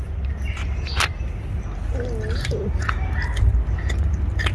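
F1 Savannah cat chewing and biting a raw chicken leg: scattered wet clicks and crunches, with one sharp crack about a second in.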